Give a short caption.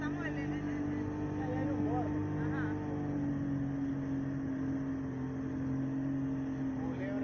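Two-stroke outboard motor driving a small open boat at steady speed.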